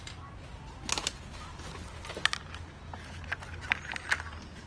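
Plastic clicks and taps from the document feeder tray and covers of an HP LaserJet Pro MFP M227fdw laser printer being handled, a few sharp clicks scattered irregularly over a steady low hum.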